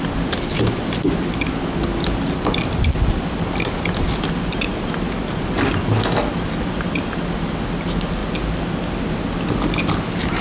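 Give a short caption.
Small clicks, taps and crinkles of fingers handling a PDA's circuit board and its foil-pouch lithium battery, scattered and irregular.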